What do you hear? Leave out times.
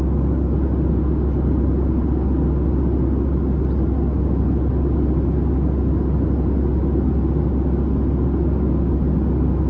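Steady, low cabin noise of a Boeing 737-700 in flight: its CFM56-7B turbofan engines and the rush of air over the fuselage, heard from inside the cabin.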